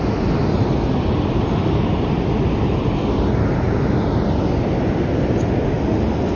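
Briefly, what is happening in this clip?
Steady, loud rushing noise with no break, heaviest in the low end: wind and moving water at the shore.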